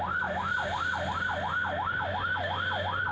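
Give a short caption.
Ambulance siren in a fast yelp.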